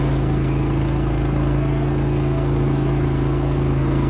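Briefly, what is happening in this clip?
A machine running steadily, a constant engine-like hum with no change in speed.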